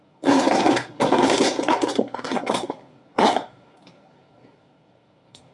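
Handling noise from lip gloss being opened and applied close to the microphone: a couple of seconds of rustling and scraping, then one sharp click about three seconds in, followed by a few faint ticks.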